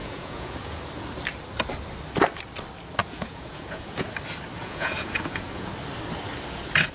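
Scattered light clicks and knocks over a steady background hiss, the loudest a little over two seconds in, with a short rustling burst about four and a half seconds in.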